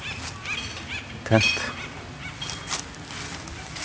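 A bird calling: a run of short, arched notes, about four a second, through the first second and a half, then a few more scattered calls.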